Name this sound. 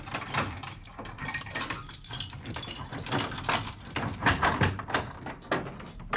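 keys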